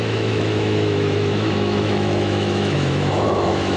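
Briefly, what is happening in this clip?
Honda CG 160 Start motorcycle's single-cylinder four-stroke engine running steadily while being ridden on a rough dirt track.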